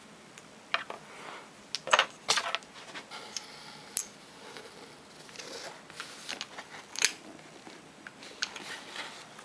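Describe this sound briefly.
Scattered small clicks and light taps of a pen-sized laser pointer being handled, its cap and battery section unscrewed and fitted back together.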